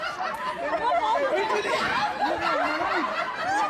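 A group of people laughing and chattering at once, many voices overlapping with bursts of giggling.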